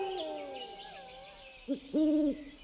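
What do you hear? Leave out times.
Wolves howling.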